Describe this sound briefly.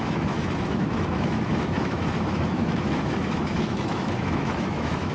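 Tram in motion, heard from inside the passenger car: a loud, steady rumble of steel wheels running on the rails.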